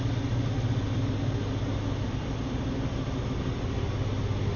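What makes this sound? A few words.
car engine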